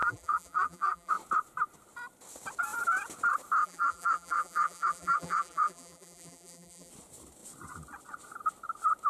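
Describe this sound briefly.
Primos hand-held turkey call worked in runs of quick, evenly spaced yelps.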